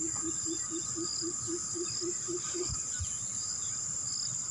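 Steady high-pitched insect chorus. A low call pulses about four times a second and stops about three seconds in, and there are a few low thumps.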